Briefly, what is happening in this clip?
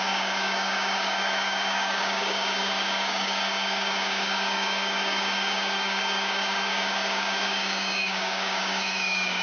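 Electric drill-bit sharpener (SRD drill pointer) running steadily, its motor humming while a large drill bit, about half to 9/16 inch, is ground against the spinning wheel with a steady grinding hiss.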